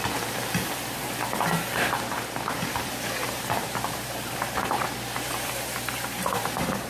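Cornstarch-coated chicken pieces deep-frying in hot oil: a steady bubbling hiss with scattered pops and crackles, a few louder clusters of crackling along the way.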